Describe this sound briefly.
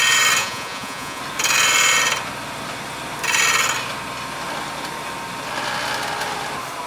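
Shopsmith's 12-inch abrasive sanding disc running with a steady hum.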